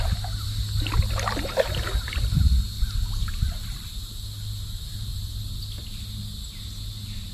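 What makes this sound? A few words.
kayak water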